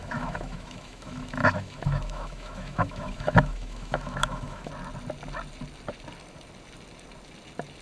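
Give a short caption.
Muffled water sloshing and bubbling heard through an underwater camera's housing, with irregular knocks and bumps from handling.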